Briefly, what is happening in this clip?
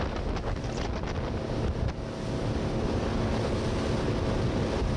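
Motorboat engine running with a steady low hum over the rush of water along the hull and wind on the microphone.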